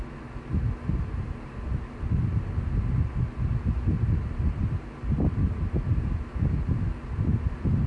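Irregular low rumbling and thumping, like wind or handling noise on a microphone, over a faint steady hum.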